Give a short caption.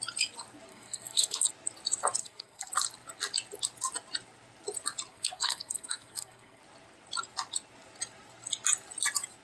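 Wet, sticky squelching and irregular popping clicks of borax-and-white-glue slime being squeezed and kneaded by hand in a plastic tub, as the borax turns the glue into slime.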